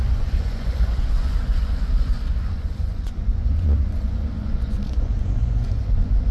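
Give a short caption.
Car engine and tyres heard from inside the cabin as an SUV drives through standing floodwater.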